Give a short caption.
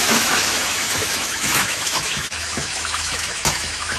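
Steady trickle of running water, with scattered sharp clicks and knocks from a large cardboard box and its plastic strapping being handled.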